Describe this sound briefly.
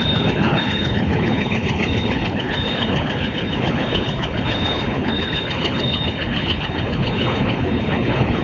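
Passenger train coaches running across a steel girder river bridge: a loud, continuous rumble and clatter of wheels on the bridge.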